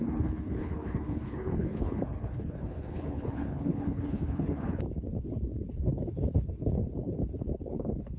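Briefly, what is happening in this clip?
Footsteps on a gravel trail with small birds chirping.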